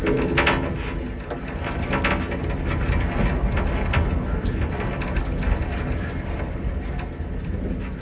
This recording uses two contact microphones to pick up the vibrations made by the wind passing over a metal wire fence. The weather wasn't overly windy, but enough to have an effect on the object. I used two Jrf contact microphones a Sound Devices Mixpre-D and a Tascam DR-100 to make my recording.
Cornwall, UK, 10 February 2016